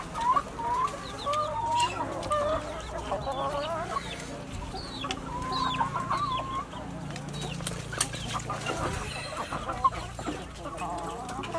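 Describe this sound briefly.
Domestic chickens clucking, several birds calling on and off in short wavering calls.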